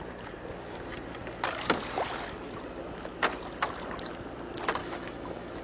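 Boat engine idling steadily, with a few short splashes of water.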